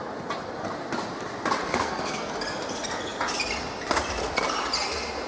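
Badminton rackets striking a shuttlecock in a fast doubles rally: sharp cracks at irregular intervals, about one a second. Short squeaks of court shoes come between the hits, over the steady hum of a large hall.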